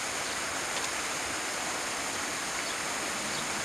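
Steady outdoor ambience: an even, continuous hiss with a constant high-pitched band over it.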